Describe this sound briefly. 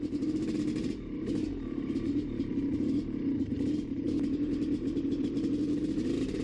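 Maico 660 dirt bike's single-cylinder two-stroke engine running under a rider on a test run after an air-filter rework, revving up and down.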